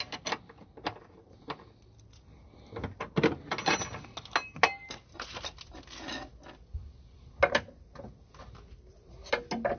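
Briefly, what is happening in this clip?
Irregular metal clinks, clicks and knocks from hand tools and suspension parts being handled while a front shock absorber strut is fitted.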